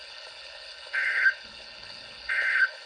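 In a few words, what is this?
weather radio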